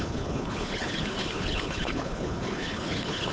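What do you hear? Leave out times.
Steady rush of river water.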